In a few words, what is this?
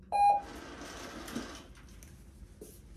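beep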